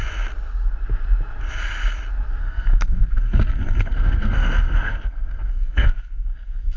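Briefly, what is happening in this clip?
Wind rushing over an action camera's microphone as a snowboard carves through deep powder, a steady rumble and hiss of sliding snow that surges louder several times.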